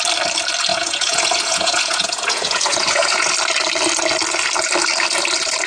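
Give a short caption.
Water from a drained hot-water heating system pouring out of a hose into a sump pit, splashing and trickling steadily.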